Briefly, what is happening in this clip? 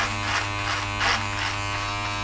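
Manspot body-hair (groin) trimmer buzzing steadily as it cuts beard hair.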